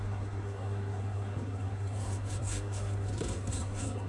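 Kitchen knife slicing through a red bell pepper on a wooden cutting board: a few short, crisp cuts about two and a half seconds in and again near the end, with one knock of the blade on the board about three and a half seconds in.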